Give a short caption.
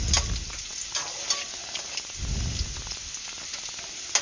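Sliced onions and chillies frying in oil in an aluminium pot, sizzling.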